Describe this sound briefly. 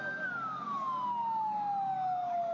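Several fire engine sirens wailing at once, each rising and falling in slow overlapping sweeps.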